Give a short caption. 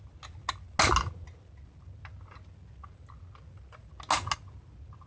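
Pliers gripping and twisting a bolt out of a seatbelt retractor.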